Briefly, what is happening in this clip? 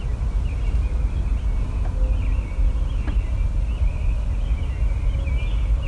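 Steady background ambience: continuous high-pitched chirping over a low rumble.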